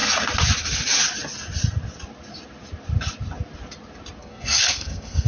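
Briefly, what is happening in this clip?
Cold Steel Pro Lite Sport folding knife slicing through a sheet of printer paper.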